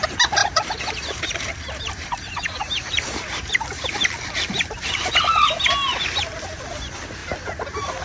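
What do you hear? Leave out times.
Bantam chickens clucking, with short rising-and-falling calls scattered throughout and a few sharp clicks.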